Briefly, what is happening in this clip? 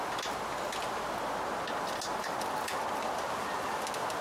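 Irregular sharp metallic clicks and taps of a ratchet and hand tools on the fuel-rail fittings of a stopped engine, in small clusters over a steady background hiss.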